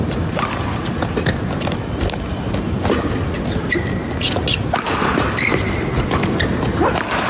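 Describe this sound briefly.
Badminton rally.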